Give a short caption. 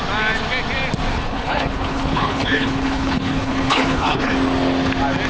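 Football training on a grass pitch: players' scattered shouts and calls and the knock of the ball being kicked.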